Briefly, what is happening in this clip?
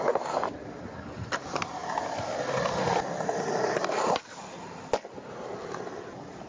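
Skateboard wheels rolling on concrete, with repeated sharp clacks of the board popping and landing.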